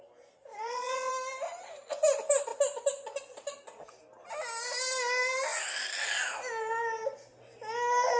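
Toddler crying: three drawn-out, high-pitched wails, the middle one the longest, with a strained, rough stretch in it.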